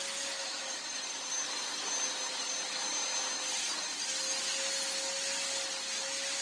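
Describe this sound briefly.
Shop vacuum running steadily, its nozzle drawn over foam boards to suck up dust and debris.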